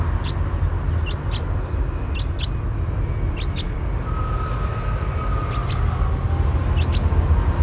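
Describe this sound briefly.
Steady low background rumble throughout.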